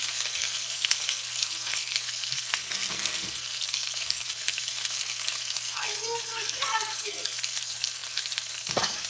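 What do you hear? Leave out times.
Fried chicken pieces and garlic sizzling steadily in oil in a nonstick frying pan as steamed broccoli florets are tipped in.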